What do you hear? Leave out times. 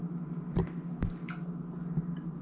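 A fork picking at cooked meat in a bowl while a man eats it. Soft squishy sounds and small clicks come over a steady low hum.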